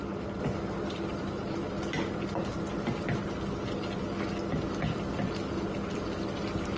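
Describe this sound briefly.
Chicken livers simmering in adobo sauce in a frying pan, a steady bubbling over a low hum, with scattered clicks of a wooden spoon against the pan as it is stirred.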